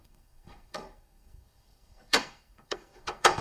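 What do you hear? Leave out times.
Newly replaced car hood latch releasing and the steel hood being lifted open. Faint clicks and rattles come first.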